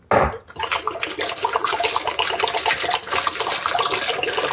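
A stream of cold water poured into a plastic bowl over freshly steamed eggs to cool them, splashing on the eggs and the bowl. It hits with a sharp splash about a third of a second in, then runs on as a steady pour.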